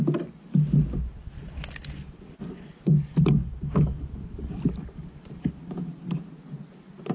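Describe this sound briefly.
Irregular knocks and bumps of gear and body against a plastic fishing kayak while an angler fights a hooked fish on a spinning rod, over a low rumble.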